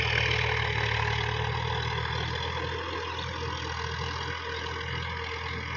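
Tractor diesel engine running steadily as the tractor churns a flooded paddy field: a low, even engine drone with a hiss over it, easing off a little over the seconds.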